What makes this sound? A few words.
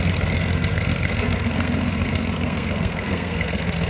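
airplane engine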